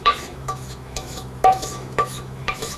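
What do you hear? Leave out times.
Wooden spoon scraping and knocking against a stainless steel saucepan as thick sauce is scraped out.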